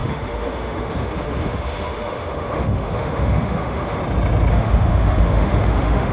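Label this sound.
truck engine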